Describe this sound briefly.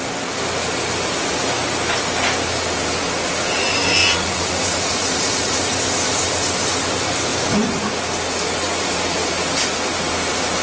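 CNC machining center drilling carbon steel with a 12 mm carbide flat-bottom drill under flood coolant: a steady spindle hum under the hiss and splash of coolant spray.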